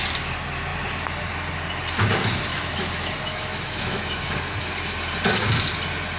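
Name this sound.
vehicle engine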